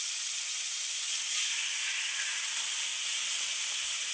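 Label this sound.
frying meat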